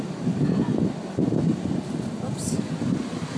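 Wind buffeting the microphone in uneven low gusts, with a brief hiss about two-thirds of the way through.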